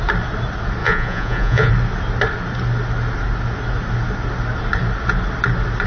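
A series of short, sharp clicks: four evenly spaced, about one every 0.7 seconds, then a quicker run of four near the end. Beneath them is a steady low hum.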